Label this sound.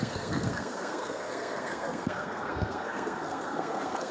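floodwater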